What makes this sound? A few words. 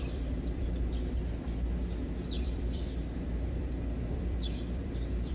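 outdoor ambience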